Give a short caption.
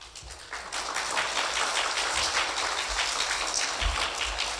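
Audience applauding, many hands clapping.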